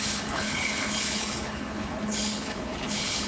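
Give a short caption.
CSX freight train's diesel locomotives drawing nearer, their steady engine drone growing steadily louder.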